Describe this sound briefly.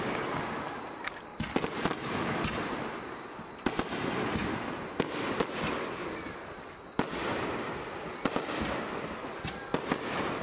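Aerial fireworks bursting in rapid succession.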